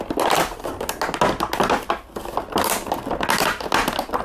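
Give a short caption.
Stiff plastic toy packaging crinkling and crackling in a quick, irregular run as an action figure is worked free of its plastic tray.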